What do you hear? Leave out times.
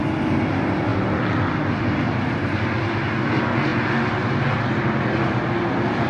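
A pack of Midwest Modified dirt-track race cars running at racing speed, their V8 engines blending into one loud, continuous sound.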